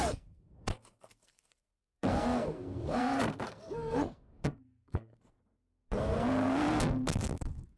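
FPV quadcopter's brushless motors and propellers whining close to the onboard camera, the pitch swooping up and down with the throttle, in three loud runs. Each of the first two runs dies away quickly, with sharp knocks and snaps of crash impacts in the gaps.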